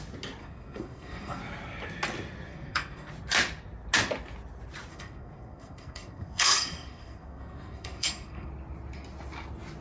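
Five sharp gunshot-like bangs at uneven intervals, the loudest about six seconds in, with lighter metallic clicks between them as an AR-15 rifle is handled to clear a jammed empty casing.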